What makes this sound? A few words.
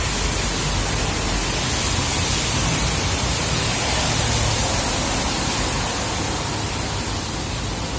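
rain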